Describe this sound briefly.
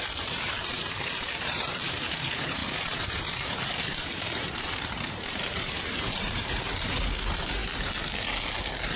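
Ground firework fountain burning.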